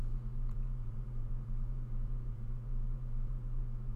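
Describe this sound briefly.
A steady low hum with no speech, unchanging throughout.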